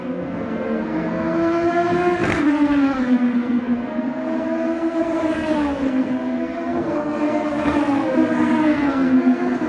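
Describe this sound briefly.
Race car engines on a street circuit, one car after another: each engine note rises as a car accelerates and drops as it brakes and passes, with several loud sharp pass-bys.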